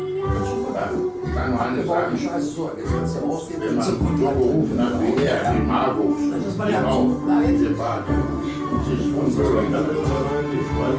gildenstübchen - gildenstübchen, hamm-isenbeck
gildenstübchen, hamm-isenbeck
Hamm, Deutschland, 16 January 2010, ~21:00